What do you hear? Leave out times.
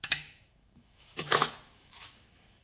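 Hand tools clicking and tapping irregularly at a quad's worn rear hub bearing as it is picked apart piece by piece.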